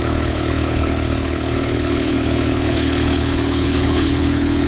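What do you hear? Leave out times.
Motorbike engine running steadily under way.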